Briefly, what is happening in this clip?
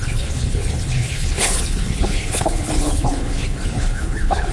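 Rooster clucking.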